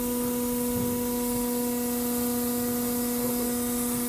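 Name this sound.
clinching machine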